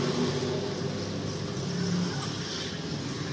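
Steady low mechanical hum of a running machine, without speech.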